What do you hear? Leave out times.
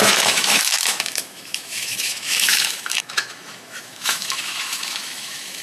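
Food-prep handling sounds: scattered light taps and clicks of a spoon, plate and containers, with plastic packaging crinkling.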